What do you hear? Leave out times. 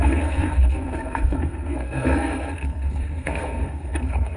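Wind buffeting the microphone over water rushing past the hulls of a Nacra 5.8NA catamaran sailing fast in strong wind.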